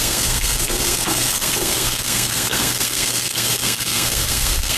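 Chicken pieces sizzling steadily on a charcoal grill grate, with a few light clicks.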